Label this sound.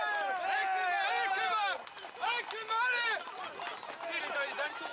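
horse hooves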